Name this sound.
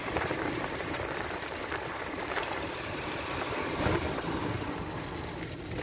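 rain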